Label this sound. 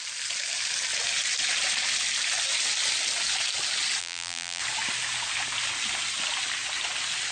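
water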